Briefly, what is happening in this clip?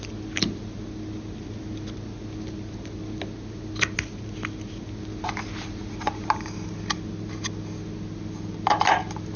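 Close-up handling of small plastic containers and a cardboard card.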